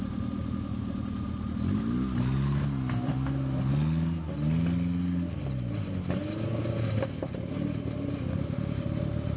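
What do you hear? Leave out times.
An off-road vehicle's engine revving up and down over and over.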